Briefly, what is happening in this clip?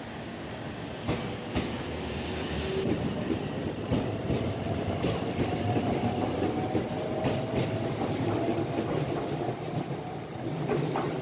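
A JR Central 313 series electric train pulls away and passes close by, its motors whining in a slowly rising tone while its wheels click over the rail joints.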